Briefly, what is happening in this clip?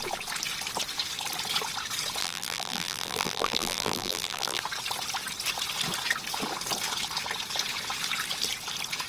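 Water pouring steadily from a bamboo pipe into a wooden trough and splashing as hands rinse greens in the stream.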